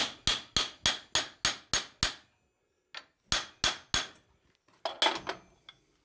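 Hand-hammer blows ringing on a steel rivet header used to round the hot ball end of a forged rope cleat held in a vise: a steady run of about nine strikes at roughly three a second, a short pause, then three more. Near the end a brief clatter of metal.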